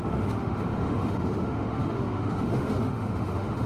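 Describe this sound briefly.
Steady rumbling wind and movement noise on the microphone as it travels along a road.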